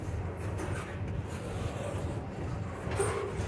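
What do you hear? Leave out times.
Double-stack intermodal train of loaded well cars rolling over a short open-deck railway bridge: a steady rumble of steel wheels on rail with knocks and clatter. A few short high-pitched wheel squeals come through.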